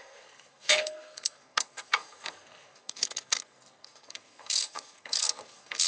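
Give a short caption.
A hand ratchet wrench clicking in short bursts as it is swung back and forth, snugging a suspension bolt on a car's underside.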